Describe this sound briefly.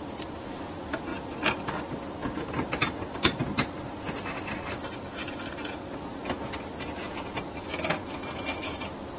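Scattered small metallic clicks and taps, some ringing briefly, from hands adjusting the aluminium planer jig's rods, bolts and fittings.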